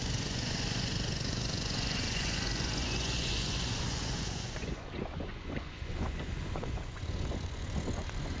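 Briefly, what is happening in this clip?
Ride noise heard from a moving small motorbike: a steady low rumble of engines and tyres on a wet road, changing abruptly a few times.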